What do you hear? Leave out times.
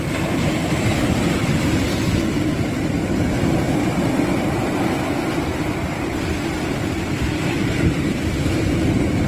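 Ocean surf breaking and washing over a rocky shore.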